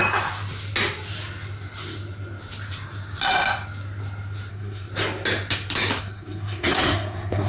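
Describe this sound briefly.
Kitchen utensils knocking and clattering against a non-stick kadhai: scattered single knocks, a louder clatter as cashews are tipped into the ghee in the pan.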